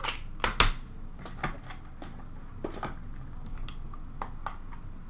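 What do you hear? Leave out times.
Hands handling a plastic-wrapped trading-card pack and its cards: scattered sharp clicks and plastic crinkles.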